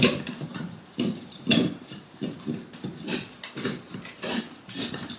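Curtain rod and curtain hardware clinking and scraping in irregular short knocks as a curtain is worked along the rod by hand.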